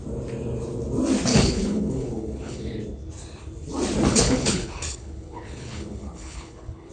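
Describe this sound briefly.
Two dogs, a small dog and a husky-type dog, play-fighting over a stuffed toy monkey: dog vocalizations come in bursts.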